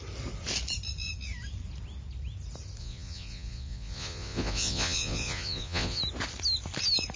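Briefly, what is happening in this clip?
Downy plover chick peeping: thin, high calls, each falling in pitch, in short clusters.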